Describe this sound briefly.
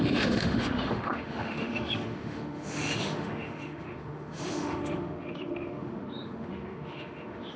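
Small birds chirping here and there at the lakeside.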